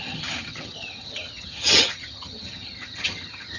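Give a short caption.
Farmyard ambience: small birds chirping over a steady high insect-like drone.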